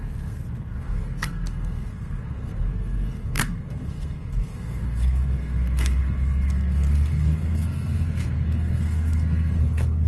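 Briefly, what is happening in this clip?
Clear glitter-covered slime being pressed, stretched and folded by hand: a soft sticky squishing, with a few sharp pops or clicks spread through.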